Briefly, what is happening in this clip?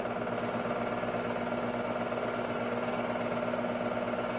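Technicolor 810 instant movie projector running an 8mm film-loop cartridge: a steady motor hum with the fast, even clatter of the film transport.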